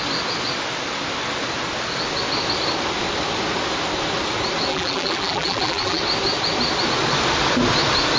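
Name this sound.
hand saw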